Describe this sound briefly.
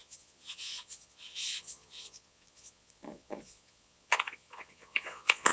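Anodized aluminium threads of a Convoy M21B flashlight being screwed together by hand: faint scratchy ticks and rubs.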